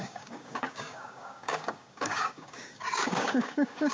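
A stick held crosswise in a dog's mouth knocking against wooden fence pickets: several separate sharp knocks, with a quick cluster about three seconds in.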